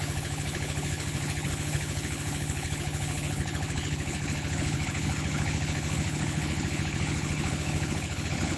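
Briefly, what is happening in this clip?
Large band sawmill running steadily with its blade cutting a long slab from a teak log, a continuous machine drone.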